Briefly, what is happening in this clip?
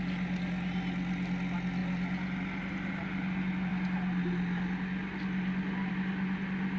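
An engine running steadily with a low hum.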